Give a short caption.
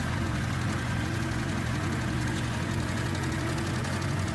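Tractor diesel engine running steadily.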